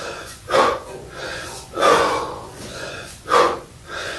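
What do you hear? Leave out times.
A man breathing hard under the exertion of kettlebell snatches.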